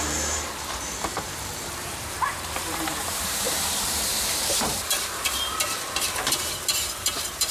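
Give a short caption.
Egg-and-tomato gravy sizzling on a large hot tawa griddle as water is poured onto it from a bottle.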